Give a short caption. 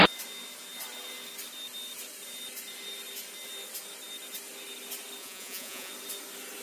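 Kraft paper slitter-rewinder running loudly and steadily as it cuts and winds paper.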